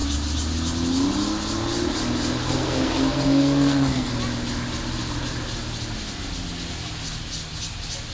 Longxing Rd., Zhongli Dist. - Birds and Cicada
Birds and Cicada sound, At the corner of the road, Traffic sound
Zhongli District, Taoyuan City, Taiwan, 10 July, 16:53